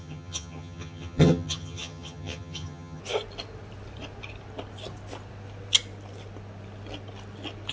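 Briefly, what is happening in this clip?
Close-miked chewing and biting of smoked pork leg and its spicy side dish: wet mouth clicks and smacks, with a handful of louder bites or crunches scattered through. A steady low hum runs underneath.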